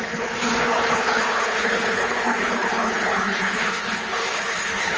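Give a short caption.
Several two-stroke superkarts racing past at speed, their high-revving engines overlapping into a dense, steady engine note whose several pitches drift up and down as the karts pass and shift.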